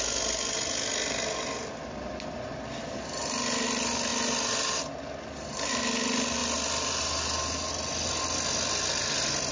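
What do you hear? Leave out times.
Woodworking tool scraping against wood, most likely a turning tool cutting wood spinning on a woodturning lathe. It runs as a steady scraping noise, broken by about five short pauses.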